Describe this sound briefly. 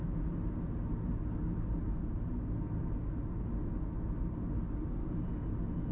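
Car driving on a road: a steady low rumble of road and engine noise.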